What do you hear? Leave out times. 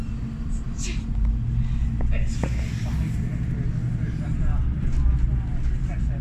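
Diesel passenger train running, heard from inside the carriage: a steady low rumble and engine hum, with a few sharp clicks of the wheels over rail joints and points.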